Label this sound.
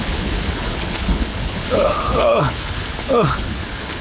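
rain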